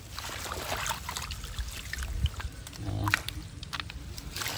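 Light water splashes and drips from a hand dipping into a shallow pond among water lettuce, with scattered small clicks and a brief low sound about three seconds in.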